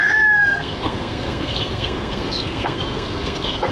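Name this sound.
rooster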